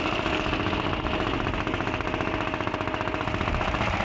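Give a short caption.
Vintage tractor engines running steadily under load as they pull ploughs through the soil, with an even, rapid firing beat.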